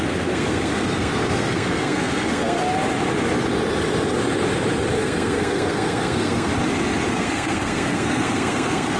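River water pouring over a low dam spillway and churning into whitewater, a steady, unbroken rushing.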